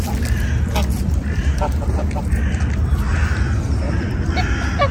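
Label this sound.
waterfowl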